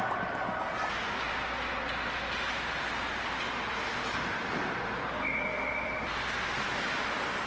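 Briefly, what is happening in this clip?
Ice hockey play heard at the goal net.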